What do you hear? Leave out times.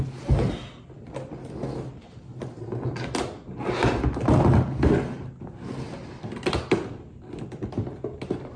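Hard plastic toy packaging being opened and handled: irregular crinkles, clicks and thunks as a clear plastic lid comes off a plastic tray and a doll is pulled out.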